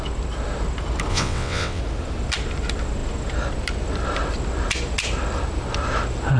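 Metallic clicks of 9mm steel-case cartridges being pressed into a 20-round Hi-Point 995 carbine magazine as the last round is loaded: about half a dozen short, sharp clicks spread over several seconds, over a low steady rumble.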